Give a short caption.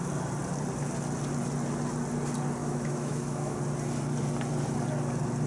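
Hot tub with its jets running: a steady pump motor hum under churning, bubbling water.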